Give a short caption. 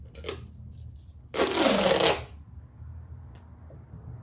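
Duct tape being pulled off its roll: two short rips.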